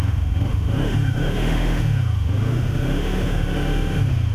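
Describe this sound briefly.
Kawasaki Ninja 300 parallel-twin motorcycle engine running at low speed off-road, its revs rising and falling a few times with the throttle.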